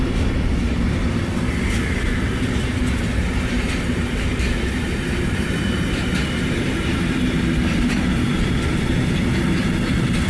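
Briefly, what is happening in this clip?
Intermodal freight train's wagons rolling past: a steady rumble of wheels on rail, with scattered clicks over the rail joints and a faint high wheel squeal at times.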